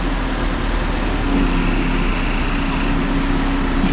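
Car engine idling steadily, a low even hum.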